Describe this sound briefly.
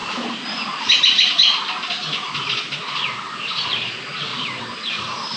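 Several birds chirping and calling.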